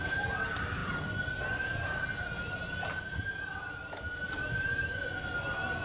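A high, continuous alarm tone that wavers slowly up and down in pitch, with a few sharp knocks around the middle.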